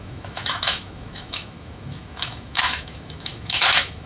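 Scattered soft clicks and taps of plastic and metal as a cylindrical cartridge fuse is handled and pressed into the spring clips of an opened fuse disconnector, the loudest click near the end.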